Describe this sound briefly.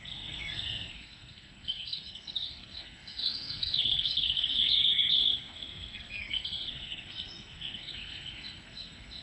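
Woodland songbirds singing and calling, many short, varied phrases overlapping one another, over a faint steady background hiss.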